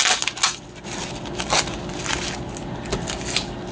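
Black plastic wrapping being pulled and torn open by hand from a small crystal: two sharp rips in the first second, then soft crinkling as it is unwrapped.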